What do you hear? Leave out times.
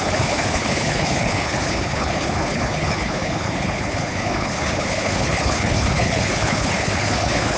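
Small ocean waves breaking and washing up on a sandy beach.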